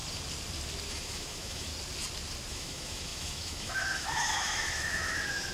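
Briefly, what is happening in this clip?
A single long animal call.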